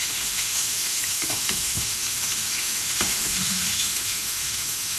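Crumb-coated boneless chicken pieces deep-frying in hot oil in a kadai: a steady sizzle, as a perforated steel skimmer stirs through the oil.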